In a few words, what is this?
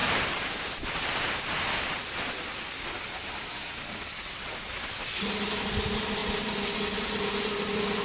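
spray gun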